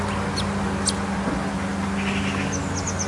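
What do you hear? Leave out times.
A steady low hum, with a few short, high bird chirps over it.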